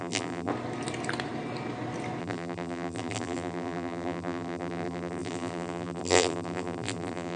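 A person chewing a mouthful of sardine and vegetable soup close to the microphone, with a few light clicks and one louder, noisier sound about six seconds in, over a steady low hum.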